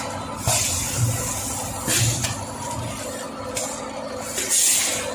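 Vertical granule bag-packaging machine running, with a steady hum and a series of short air hisses, one every second or two.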